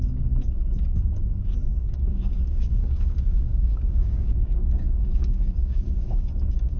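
Car cabin noise while driving: a steady low engine and road rumble, with scattered small clicks and rattles.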